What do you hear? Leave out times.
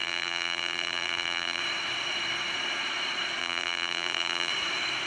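Husqvarna DM220 handheld core drill running steadily, boring a vertical core hole dry.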